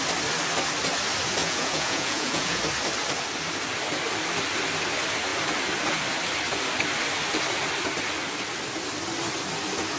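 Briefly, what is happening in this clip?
Stream water pouring over a small concrete weir and churning white below it.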